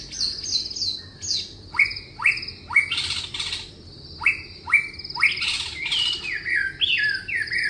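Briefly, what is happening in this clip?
Several songbirds singing in a meadow chorus: quick whistled phrases and falling notes, sometimes overlapping, over a steady high pulsing chirr.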